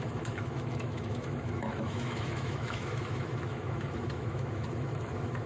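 Beaten egg with pea shoots sizzling in an oiled rectangular tamagoyaki pan on an induction hob, over a steady low hum. A single sharp knock with a brief ring about one and a half seconds in.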